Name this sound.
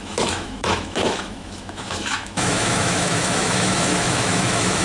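frying pan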